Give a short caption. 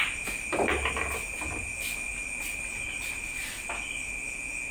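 Pool balls clicking.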